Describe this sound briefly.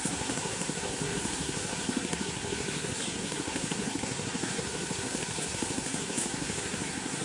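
A small engine running steadily with a fast, even pulse.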